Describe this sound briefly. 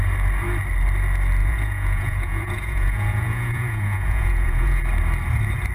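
A 2017 Polaris RZR Turbo side-by-side's turbocharged twin-cylinder engine running hard under way. It rises and falls as the throttle is worked.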